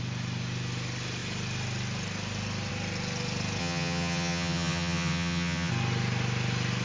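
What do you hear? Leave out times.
A Cub Cadet riding tractor's engine and the towed Gravely 5-horsepower leaf blower's Honda engine running together at a steady speed, the blower fan rushing air. The sound swells and eases a little as the machines circle the lawn.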